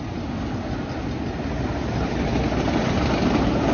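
Autorack freight cars rolling past close by: a steady rumble of wheels on rail, growing a little louder toward the end.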